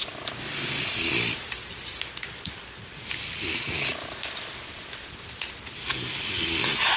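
Dog snoring softly in slow, regular breaths, one about every two to three seconds, with small clicks of needle and beads in between.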